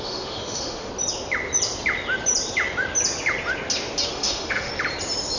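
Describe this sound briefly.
Nightingale singing.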